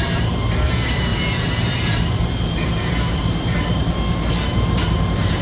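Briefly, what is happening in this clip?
Steady low machine hum, like an engine running, under a hiss of background noise.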